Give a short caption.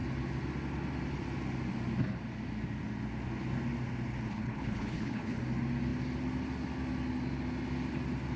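Heavy diesel engine of a large construction machine running steadily, its pitch rising and falling as it works.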